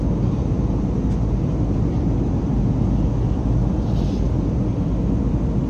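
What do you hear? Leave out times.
Steady airliner cabin noise in flight, a loud even rush with no change. After a sudden cut, the whine of jet engines on the apron takes over, with steady high tones.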